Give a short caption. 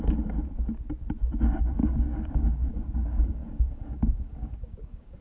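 Muffled underwater rumble with scattered crackles and knocks, heard through the GoPro's waterproof housing.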